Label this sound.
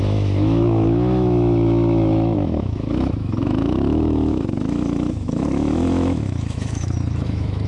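motorcycle engine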